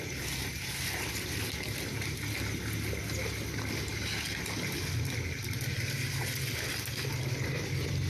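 Dry sticks and twigs giving scattered sharp clicks and light rustling as firewood is handled and lit in a three-stone hearth, over a steady low rumble.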